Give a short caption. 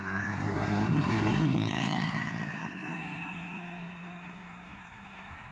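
A 1981 VW Rabbit pickup with a turbodiesel engine drives past at speed.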